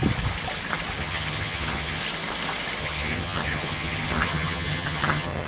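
Steady outdoor background hiss, like trickling or running water, with a few faint ticks. Near the end it changes abruptly to a duller, quieter-topped ambience.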